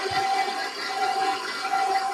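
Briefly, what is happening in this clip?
Electric stand mixer running at low speed with its dough hook, mixing flour and eggs into pasta dough.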